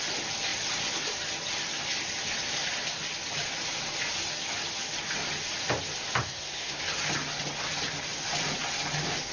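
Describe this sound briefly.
Bath tap running into a filling bathtub: water pouring and splashing steadily into the tub.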